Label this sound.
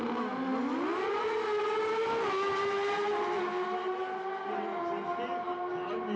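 motorcycle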